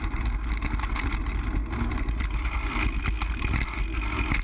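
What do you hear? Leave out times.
Mountain bike ridden fast over a dirt woodland trail, heard through a camera mounted on its handlebars: steady wind buffeting and low rumble on the microphone, with many small rattles and knocks as the bike runs over the ground.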